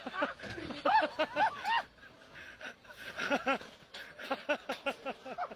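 A person laughing in several runs of quick, short ha-ha sounds, with brief pauses between the runs.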